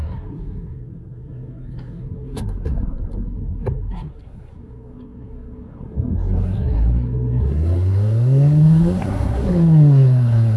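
Lexus 4x4's engine idling, with a click about two and a half seconds in. Then, about six and a half seconds in, it runs up under load as the truck pulls out of the mud hole where it was high-centered: the pitch climbs for about three seconds, then falls as it eases off.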